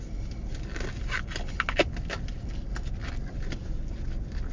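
Scattered crinkles, rustles and small clicks from a glove and a plastic-wrapped foam food tray being handled, over a steady low hum inside a car's cabin.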